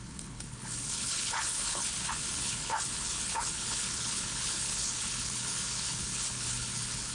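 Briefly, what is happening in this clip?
Onion-tomato masala with curry leaves sizzling in a non-stick pan.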